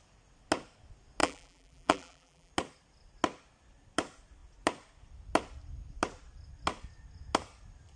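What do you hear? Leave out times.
Machete chopping a rain-soaked, rotten branch.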